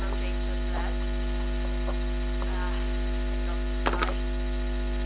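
Steady electrical mains hum, loud, with several fixed higher tones above it. About four seconds in comes a brief clatter of small clicks as plastic Lego pieces are handled close to the microphone.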